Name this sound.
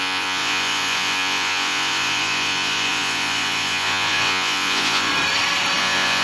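tractor engine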